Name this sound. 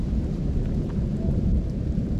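thunder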